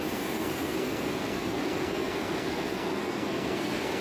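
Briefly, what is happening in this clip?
R62A subway train on the 1 line pulling out of an underground station.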